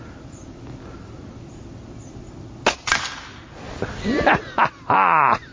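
A pre-charged air rifle, the Kalibrgun Cricket II Tactical in .25, fires once about three seconds in: a sharp crack, followed a fraction of a second later by a second crack as the pellet hits the target. A man then laughs loudly.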